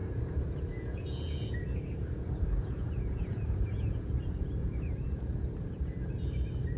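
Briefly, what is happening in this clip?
Outdoor ambience: a low, uneven rumble of wind on the microphone with a few faint bird chirps scattered through.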